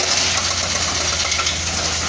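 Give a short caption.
Hydraulic excavator's diesel engine running steadily under load, with broken limestone clattering and scraping against the steel bucket as it digs.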